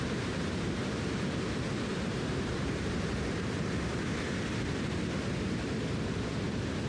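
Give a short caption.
Steady noise of surf breaking on a sandy beach, mixed with wind, an even hiss with no separate events.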